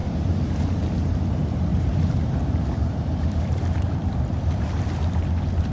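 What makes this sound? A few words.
ferry engine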